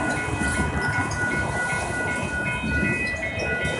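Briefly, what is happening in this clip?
Freight train of autorack cars rolling past, with a steady low rumble and clatter from the wheels, while the crossing's warning bell rings in an even, repeating ding.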